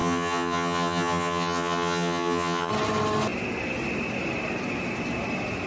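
Plastic pelletizing line machinery running with a steady, multi-toned hum. About halfway through the hum stops abruptly and a quieter, different steady machine drone with a thin high tone takes over.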